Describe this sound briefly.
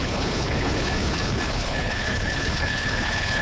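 Helicopter in flight heard from inside the cabin.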